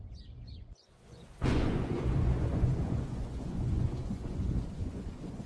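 Thunderstorm: a sudden loud thunderclap about one and a half seconds in, then steady rain with low rumbles of thunder.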